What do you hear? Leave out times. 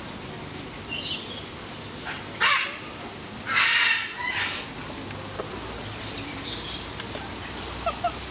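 Steady high-pitched insect drone, with a few short falling bird chirps and several brief noisy bursts.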